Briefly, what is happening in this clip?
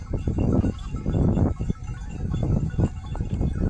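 A flock of sheep bleating.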